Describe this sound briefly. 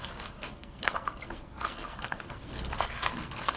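Jigsaw puzzle pieces being sorted and set down on a wooden table: many light, irregular clicks and taps.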